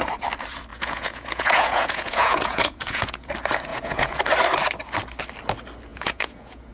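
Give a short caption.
Packaging crinkling and rustling, with scattered clicks and taps from handling trading cards and boxes.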